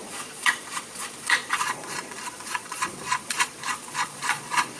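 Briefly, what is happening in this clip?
Hand disassembly of a rusty vintage toy car chassis: a screwdriver and small steel parts click and scrape against the metal frame, and a corroded steel rod scrapes as it is worked out through its bracket.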